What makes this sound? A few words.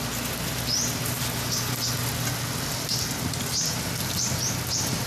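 bird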